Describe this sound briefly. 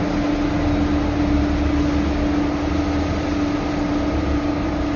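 Hydraulic pump unit running with a steady hum and a constant mid-pitched tone, feeding a hydraulic cylinder through its hose.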